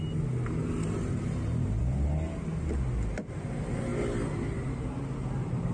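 Road traffic passing close by, its engine rumble rising and falling, with two short high beeps near the start. A sharp click about three seconds in comes as a car door is unlatched and swung open.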